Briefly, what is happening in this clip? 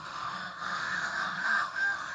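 Domestic geese honking over and over in a dense, overlapping run of calls.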